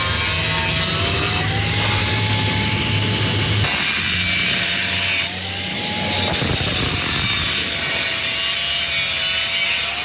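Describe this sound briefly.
Angle grinder with a thin cut-off disc cutting sheet steel: a steady motor whine under a loud hiss of the disc biting the metal, the pitch dropping under load and rising again as the cut eases.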